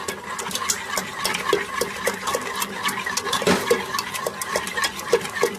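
A ladle stirring thick, cooking sarson ka saag (mustard-greens purée) in a pot: wet stirring with many irregular clicks and scrapes against the pot. It cuts off briefly near the end.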